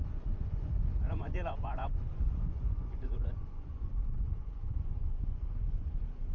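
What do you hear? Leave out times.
Steady, heavy low rumble of wind buffeting the microphone on a moving vehicle, with road and engine noise underneath.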